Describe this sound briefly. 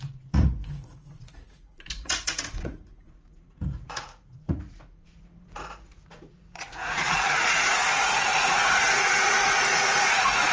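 A few scattered knocks and clicks as parts are handled.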